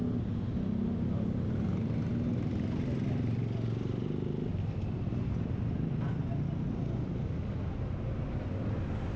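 A motor vehicle engine running steadily close by as a low rumble, with street traffic.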